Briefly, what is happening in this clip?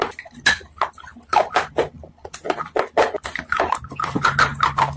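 Close-miked crunching and chewing of a hard, brittle chunk, with many sharp cracks in quick succession.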